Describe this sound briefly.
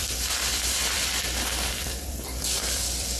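Wooden matchsticks of a small matchstick house burning.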